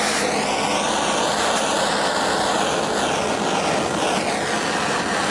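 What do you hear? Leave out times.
Steady rushing blast from a heat tool swept over freshly poured epoxy to pop surface bubbles, with a hiss that wavers as the tool moves.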